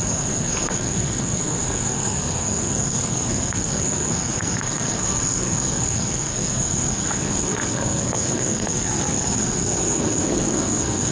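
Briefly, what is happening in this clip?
Steady high-pitched chorus of insects, with an evenly pulsing trill just beneath it, broken by scattered sharp clicks.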